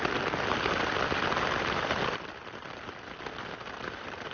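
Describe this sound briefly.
Rain falling on a dome tent, heard from inside.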